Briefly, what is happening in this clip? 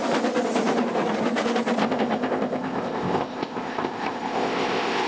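Narrow-gauge steam train running on the line, the locomotive working and the carriage wheels clicking over the rail joints.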